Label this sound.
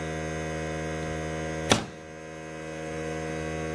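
nail gun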